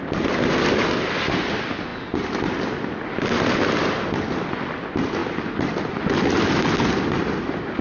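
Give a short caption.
Fireworks and firecrackers going off all around: a constant crackle of sharp pops.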